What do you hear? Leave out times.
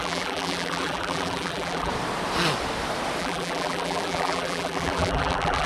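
Fast floodwater rushing and churning with a steady noise, with wind rumbling on the microphone.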